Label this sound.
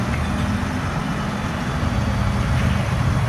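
dump truck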